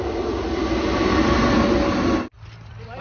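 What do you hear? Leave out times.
A train passing close by.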